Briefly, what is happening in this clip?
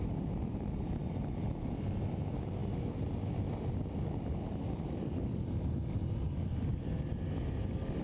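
Ducati 848 Evo's L-twin engine running at speed on track, buried in a steady, loud rush of wind over the onboard camera.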